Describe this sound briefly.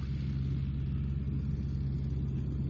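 Tractor engine running steadily at an even speed, a low, constant drone with no changes in pitch.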